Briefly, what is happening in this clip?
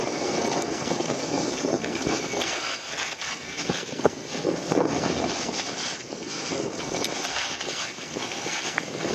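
Wind rushing over a body-worn camera's microphone during a fast descent of a snowy ski slope, mixed with the hiss of sliding on snow.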